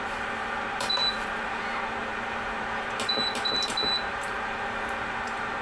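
Infrared cooktop's control panel beeping: one short high beep with a click about a second in, then three quick beeps with clicks a little past three seconds. Under them runs the steady hum of the cooktop's cooling fan.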